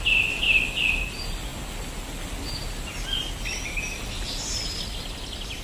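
Birds chirping over a faint steady hiss of forest ambience. A quick run of repeated notes comes first, then scattered, higher chirps.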